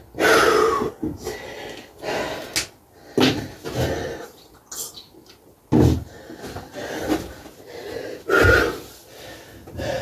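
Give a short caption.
A man's heavy, irregular breathing and wheezing gasps from exertion deep into a 100-rep bodyweight workout, with a few dull thumps.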